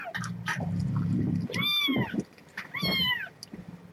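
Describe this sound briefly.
Newborn kittens, about two days old, mewing.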